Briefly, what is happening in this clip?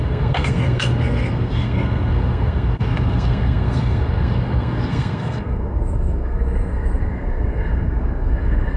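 Outdoor ambience: birds chirping in short falling calls over a steady low rumble.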